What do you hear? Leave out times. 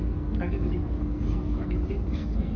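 Steady low hum of a coach bus idling inside the passenger cabin, with indistinct chatter from people on board.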